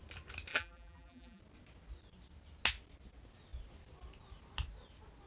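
Scattered sharp clicks and light taps from handling plastic electrical wiring parts (a contactor being screwed at and a double-pole circuit breaker), with one loud click about two and a half seconds in.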